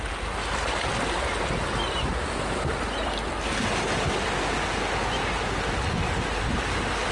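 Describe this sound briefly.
Sea waves washing and breaking against a rocky shore.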